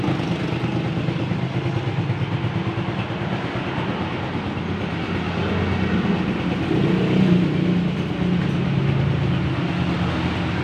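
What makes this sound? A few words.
motorcycle engine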